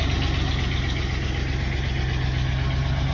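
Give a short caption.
Diesel engine of a heavily loaded log truck running under load as it crawls past at close range.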